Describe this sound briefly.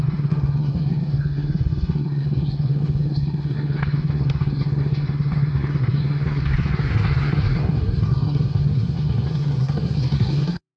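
Steady low engine hum, with a few faint short high chirps above it.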